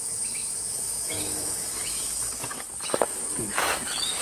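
Steady high-pitched chorus of insects. From about three seconds in there are some rustling and a few sharp knocks.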